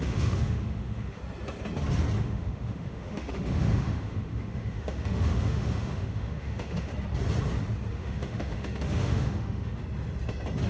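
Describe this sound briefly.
Empty intermodal freight cars rolling past close by.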